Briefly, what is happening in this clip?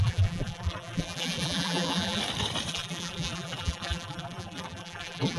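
Pigs rooting and feeding in dry crop litter.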